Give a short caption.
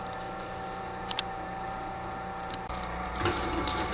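Liquid being poured into a steel mixing bowl of flour.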